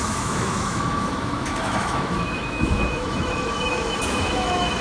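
Tokyo Metro Marunouchi Line subway train running, heard from inside the car: a steady rumble of wheels on track, with a faint high whine joining about halfway through and a small knock just after.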